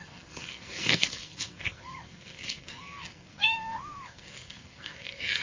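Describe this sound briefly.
A mother cat gives one long meow.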